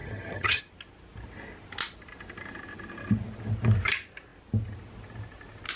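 Hand caulking gun clicking four times, a second or two apart, as its trigger is pumped to push out a bead of caulk, with soft handling knocks between the clicks.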